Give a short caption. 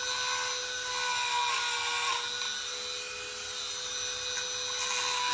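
Handheld corded rotary tool spinning at high speed, a steady high whine over a grinding hiss as its bit works the surface of a sculpture.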